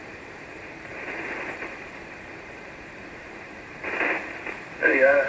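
Steady band hiss from an Icom IC-706MKIIG HF transceiver's speaker receiving 75-metre single-sideband in a gap between transmissions. A man's voice comes through the radio briefly about four seconds in, then again near the end.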